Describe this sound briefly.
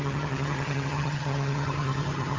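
Snowmobile engine running under way.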